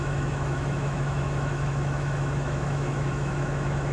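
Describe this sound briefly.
Alsthom diesel-electric locomotive 4301 idling at standstill: a steady low engine hum with a faint higher whine, unchanging in level.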